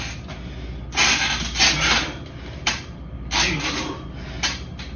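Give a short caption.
A man breathing hard while doing pull-ups.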